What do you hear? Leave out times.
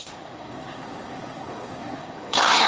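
Metallic clicks and clacks of a suppressed semi-auto pistol's slide being worked to clear a stoppage, which the shooter blames on a recoil spring too stiff for suppressed use.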